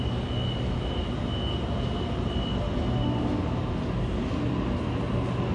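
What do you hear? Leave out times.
Electric passenger train standing at an underground station platform: a steady low hum.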